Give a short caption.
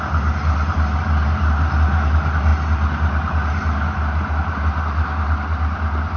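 Diesel locomotive's engine with a constant low rumble.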